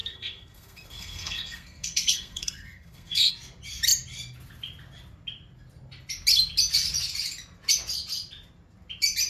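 Peach-faced lovebirds chirping and squawking in short, repeated high-pitched bursts over a low, steady hum. The sound cuts off suddenly just before the end.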